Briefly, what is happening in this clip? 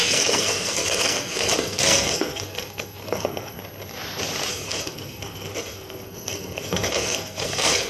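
Paper rustling and crinkling as it is pressed and smoothed onto a cardboard box by hand, with a few sharp taps.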